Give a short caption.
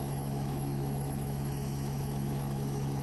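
AgustaWestland helicopter running on the ground before lift-off, its turbine engine and rotor giving a steady low drone with a thin high turbine whine above it.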